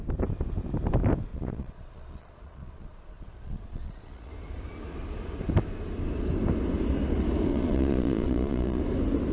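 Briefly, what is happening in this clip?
An Air Canada narrow-body twin-jet airliner landing.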